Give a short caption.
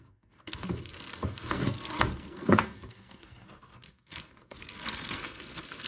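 A toy playset's cardboard box and plastic wrapping being opened and handled: irregular rustling, crinkling and tearing, with sharp clicks and knocks of the toy and box.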